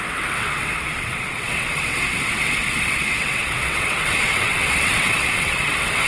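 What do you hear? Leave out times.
Jet ski running at speed across choppy lake water: a steady engine drone under the hiss of spray and rushing wind, the level easing off briefly a few times.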